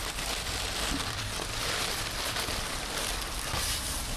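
Plastic bag liner and newspaper packing in a cardboard shipping box crinkling and rustling as they are pulled open by hand, with a sharp click about three-quarters of the way through.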